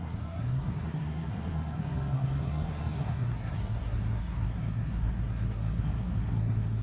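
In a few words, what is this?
car engine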